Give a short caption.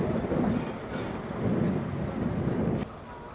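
Outdoor street ambience with wind buffeting the microphone and indistinct voices in the background.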